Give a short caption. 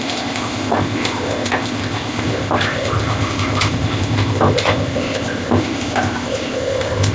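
Chopped onions and green chillies sizzling in oil in a nonstick kadai, being sautéed until they brown, while a wooden spatula stirs them with frequent sharp clicks and scrapes against the pan. A steady low hum runs underneath.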